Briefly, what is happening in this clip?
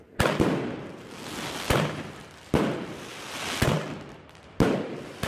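Aerial fireworks shooting off one after another.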